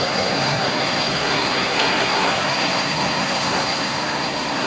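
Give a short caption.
Steady street noise of a low-floor tram running away along its rails, with traffic rumble and a thin steady high-pitched whine over it.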